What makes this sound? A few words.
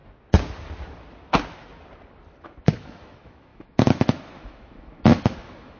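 fireworks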